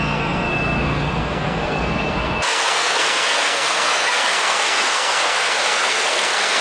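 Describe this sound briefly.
Indoor water park ambience.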